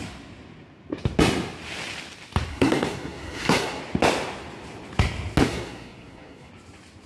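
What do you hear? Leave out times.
Aerial firework shells bursting overhead in quick, irregular succession: a run of sharp, loud bangs.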